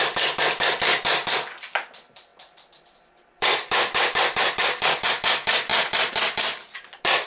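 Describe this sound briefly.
Airsoft gun firing full-auto into a stack of CDs.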